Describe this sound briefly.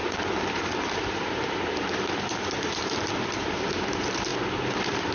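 Clear plastic curtain packaging crinkling and crackling as it is handled, in many quick irregular crackles, over a steady low background hum.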